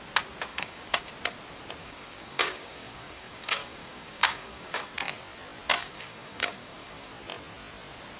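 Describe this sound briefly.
A run of sharp cracks and knocks as a katana cuts a standing green bamboo pole down in a series of quick cuts, the cut sections dropping onto the concrete.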